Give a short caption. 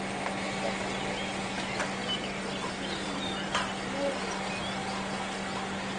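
Fire pump engine running steadily, a constant hum, feeding the charged hoses. A few sharp knocks sound over it.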